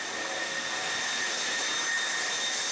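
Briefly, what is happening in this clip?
Canadair CRJ-200's rear-mounted General Electric CF34 turbofans running at taxi power: a high whine over a steady rushing hiss.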